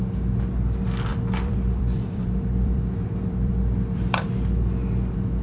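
Shredded iceberg lettuce rustling softly as it is laid on a sandwich by hand, in a few brief rustles, then one sharp click about four seconds in, over a steady low hum.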